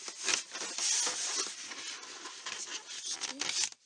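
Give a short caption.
Plastic BB rifle being handled and pulled against its white moulded packaging insert: irregular scraping, rustling and clicking of plastic on packaging.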